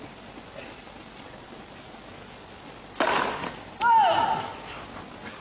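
Tennis serve: one sharp crack of racket on ball. About a second later a line judge calls 'Fault!', one drawn-out call falling in pitch, meaning the first serve has landed out.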